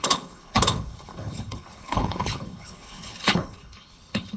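A handful of separate knocks and clanks from hand work on the grain drill's wheel and tire: metal parts and rubber being handled and bumped together.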